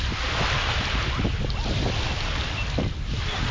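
Small waves washing onto a sandy shore, with wind buffeting the microphone in a steady low rumble.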